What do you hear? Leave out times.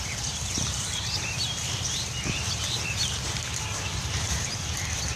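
Herd of pigs foraging on a rubbish dump: grunts and brief calls among many scattered crackles and rustles of plastic litter being rooted through, over a steady outdoor hum.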